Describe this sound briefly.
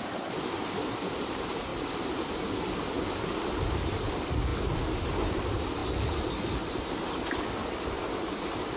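Dense insect chorus in tropical forest: a steady, high-pitched shrill drone that changes character a few times.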